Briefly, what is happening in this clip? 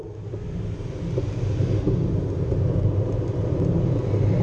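Wind and road noise on the microphone of a bicycle-mounted camera while riding through traffic.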